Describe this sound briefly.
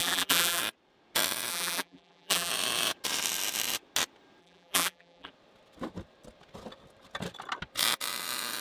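Arc welding on steel: a harsh, crackling hiss in many short bursts that start and stop abruptly.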